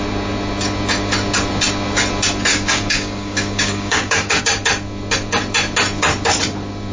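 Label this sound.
metal tapping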